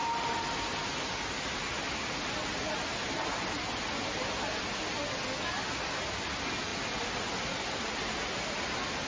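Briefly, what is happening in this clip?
Steady rushing background noise with a faint murmur of distant voices: indoor shopping-centre ambience.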